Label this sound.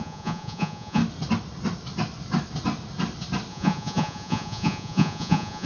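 steam locomotive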